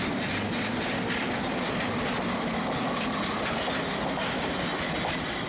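PKP Intercity EP08 electric locomotive running light past at close range: a steady rumble with repeated wheel clicks over the rail joints.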